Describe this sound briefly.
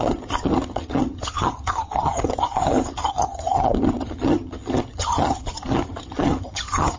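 Close-miked crunching of hard ice cubes being bitten and chewed: dense, rapid cracks and grinding as the ice breaks between the teeth.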